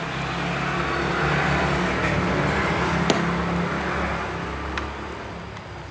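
A motor vehicle passing by: its engine hum and road noise swell to a peak one and a half to three and a half seconds in and fade away. A sharp click sounds just before the peak ends.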